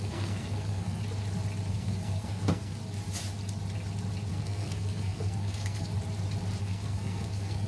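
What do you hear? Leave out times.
Fried-chicken stall kitchen: a steady low hum with frying oil sizzling underneath, broken by a few sharp clicks and taps of metal utensils such as tongs and a seasoning shaker.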